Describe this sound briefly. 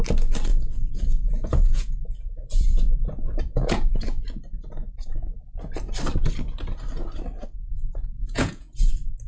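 Cardboard trading-card box being opened and handled, with rustling and crinkling as the foil card packs are tipped out and stacked. Scattered taps and knocks.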